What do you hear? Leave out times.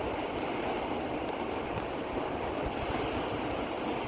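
Large waterfall rushing: a steady, unbroken noise of falling water.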